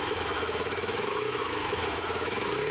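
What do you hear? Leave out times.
Yamaha YBR 125's single-cylinder four-stroke engine idling steadily through its standard factory exhaust. In the last part there are a few short blips of the throttle, each a quick rise and fall in pitch.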